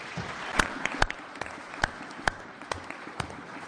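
Audience applauding, a steady mass of clapping with a few sharp, loud single claps standing out above it.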